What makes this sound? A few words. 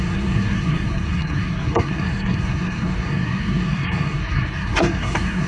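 casket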